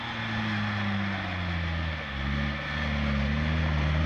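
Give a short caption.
Off-road 4x4 engine revving under load as it works up a steep, muddy climb, its pitch climbing, holding and falling back again and again as the throttle is worked.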